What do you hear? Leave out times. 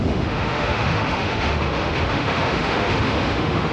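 Heavy rain falling steadily, with wind on the microphone: an even, unbroken rushing noise.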